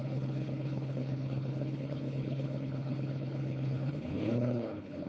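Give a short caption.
BMW E39 540i's 4.4-litre V8, running without catalytic converters, heard at the exhaust. It idles steadily.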